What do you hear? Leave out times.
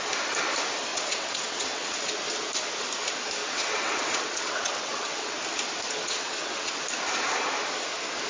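Knitting needles clicking faintly as stitches are knit.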